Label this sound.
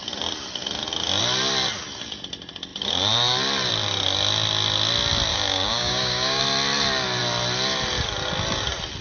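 chainsaw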